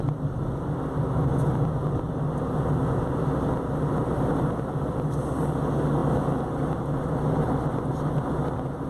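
Steady engine and tyre noise of a car driving along a paved road, heard from inside the cabin.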